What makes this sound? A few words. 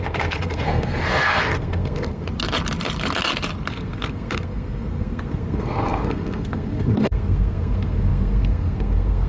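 keychains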